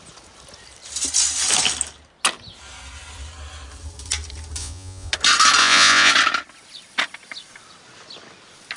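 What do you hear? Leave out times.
Hands-on building work: scattered knocks and taps, among them a rubber mallet tapping hollow clay bricks into place.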